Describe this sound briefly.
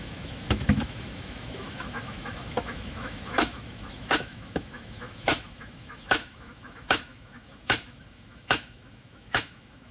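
Hammer blows on wood.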